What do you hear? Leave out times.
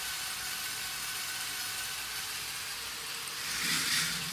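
K'nex roller coaster model running: a steady motor whir.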